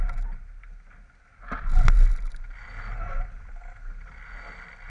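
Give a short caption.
Water rushing along the hull of a J24 sailboat under way, with wind buffeting the microphone: a steady low rumble with hissing swells.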